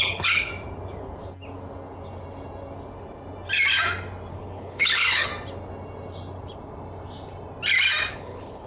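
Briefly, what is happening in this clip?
Lilac-crowned Amazon parrot squawking.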